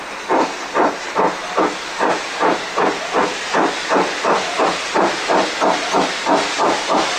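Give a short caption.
Prussian P8 steam locomotive 38 2267 approaching under steam.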